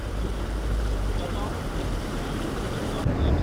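Steady splashing of a stone fountain's falling water. About three seconds in it cuts off, leaving a lower rumble of street ambience.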